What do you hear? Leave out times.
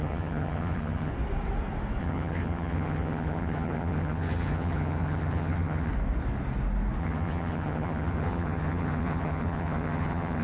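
Steady traffic on a wide city road, with cars and buses passing and a low rumble throughout.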